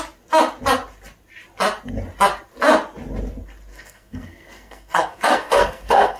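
Basset hound making a run of short barks and grunts while worrying a toy duck. The sounds come in quick succession, pause briefly after the middle, then come faster near the end.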